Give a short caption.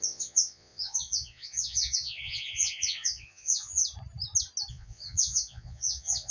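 Small songbirds chirping continuously in quick high notes.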